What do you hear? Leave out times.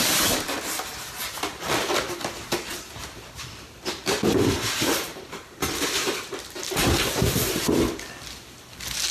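Packaging being pulled out of a cardboard box.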